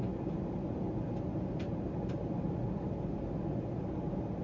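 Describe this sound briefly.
Steady roar inside a Boeing 777-300ER airliner cabin in flight, from engine noise and airflow over the fuselage, low and unchanging. A few faint clicks sound through it.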